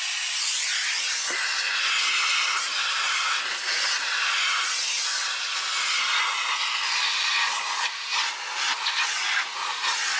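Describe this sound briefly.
Henry Numatic vacuum cleaner running, its hose and floor tool sucking over car carpet with a steady, loud rushing hiss.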